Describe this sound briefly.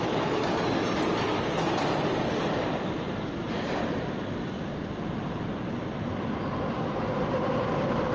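New York subway train (R160-type cars) running through an underground station.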